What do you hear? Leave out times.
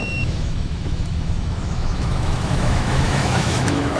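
Low steady engine rumble.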